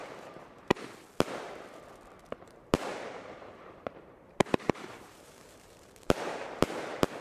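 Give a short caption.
Nico Golden Eye firework battery firing shot after shot.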